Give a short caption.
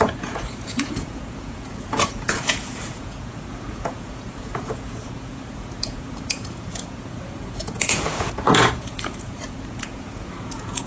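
Scattered small clicks, crinkles and rustles of fingers working the stripped end of a shielded CAT5e cable, tearing away its cellophane wrap and handling the wires.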